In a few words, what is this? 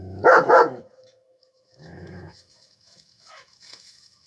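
dog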